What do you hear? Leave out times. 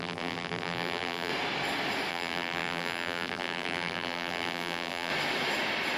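PKP Intercity passenger coaches rolling past along the platform: a steady, continuous noise of wheels running on the rails, echoing under the station's roof.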